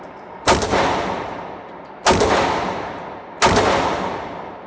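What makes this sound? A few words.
pistol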